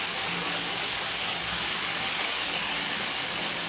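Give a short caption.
Three-rail toy electric trains running on tinplate track: a steady whirring hiss from the motors and wheels.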